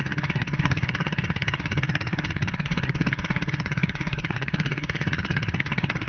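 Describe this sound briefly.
Tow boat's engine running steadily under load while pulling a banana boat across the water.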